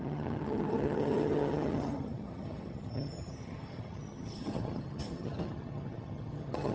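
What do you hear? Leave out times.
Automated side-loading garbage truck at work.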